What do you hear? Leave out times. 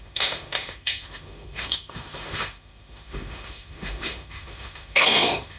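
Scattered light clicks and knocks of kitchen things being handled and set down.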